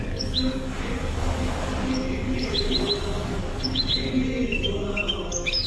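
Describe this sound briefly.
Caged goldfinch × canary hybrid (mule) singing in short bursts.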